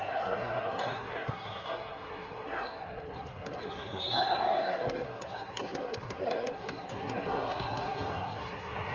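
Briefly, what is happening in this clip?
Indoor volleyball game in a reverberant sports hall: unintelligible calls and chatter from players and spectators, with short high squeaks of sneakers on the court and sharp thuds of the volleyball being bounced and hit.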